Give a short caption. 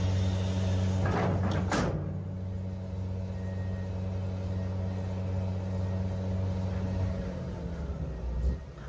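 Link-Belt 460X2 excavator's diesel engine running steadily.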